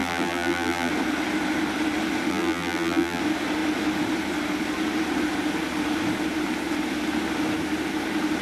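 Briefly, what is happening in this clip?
Vitamix blender motor running continuously at high speed.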